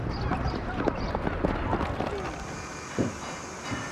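Playground ambience: faint children's voices and quick running footsteps on tarmac. About two and a half seconds in it gives way to a quiet indoor room tone with a steady faint hiss and a single soft thud.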